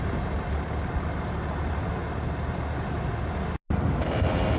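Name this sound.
backup alarm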